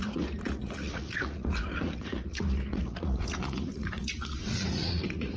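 A person chewing and eating a meal of rice and fish by hand, close to the microphone: an irregular string of short, soft, wet mouth clicks and smacks.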